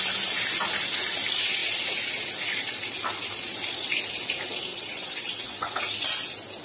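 Potato pieces sizzling in hot oil in a kadai as they are lifted out with a ladle: a steady high hiss with a few faint ladle clicks, fading near the end.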